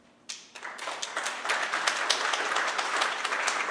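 Audience applauding, starting about half a second in and quickly building to many people clapping at once.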